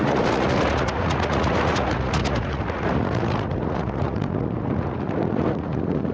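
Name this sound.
wind noise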